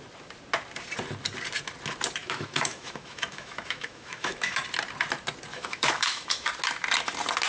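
Irregular clicks and taps of hard plastic being handled by hand: a Yamaha MT-07's factory plastic rear fender, turn signal and wiring being worked apart, the clicks coming faster near the end.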